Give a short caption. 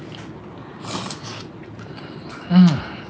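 A person chewing a mouthful of hot fried rice close to the microphone.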